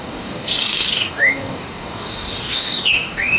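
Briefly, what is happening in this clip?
Sirtu bird calls.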